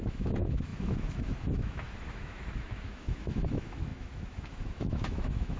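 Strong wind, around 25 knots, buffeting the microphone on a sailboat in a squall: a gusty, rumbling wind noise with surges about half a second in and again near the end.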